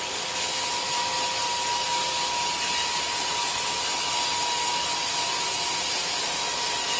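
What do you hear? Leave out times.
Sawmill band saw cutting lengthwise through a large teak log: a steady, loud rush of sawing noise with a steady high whine running through it.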